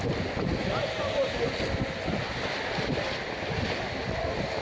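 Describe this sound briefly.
Wind buffeting the microphone over the steady wash of sea surf, with faint voices in the background.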